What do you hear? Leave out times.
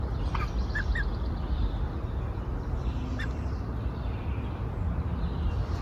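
Hens giving short, scattered high calls in small clusters, over a steady low rumble.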